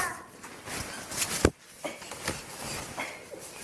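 Fabric pop-up play tunnel rustling, with a few sharp knocks and scrapes as it is handled and crawled through, the loudest two close together about one and a half seconds in. A brief child's vocal sound is heard at the very start.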